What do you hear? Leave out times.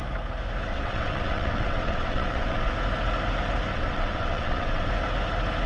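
Heavy diesel engines of loaded logging trucks idling steadily.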